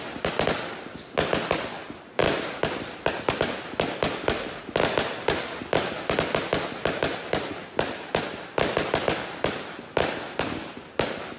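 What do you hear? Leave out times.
Consumer fireworks firing in quick succession.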